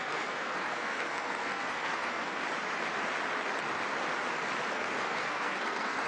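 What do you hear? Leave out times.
Large audience applauding in a steady, dense wash of clapping.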